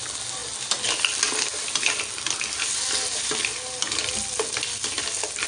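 Sizzling in a frying pan as boiled green mussels, garlic, onion and seafood balls fry in oil and are stirred with a spatula, with steady hiss and frequent small crackles and scrapes.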